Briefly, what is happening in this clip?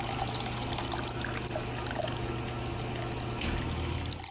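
Miniature model water pump switched on, its small electric motor humming steadily while water pours and splashes from the outlet pipe.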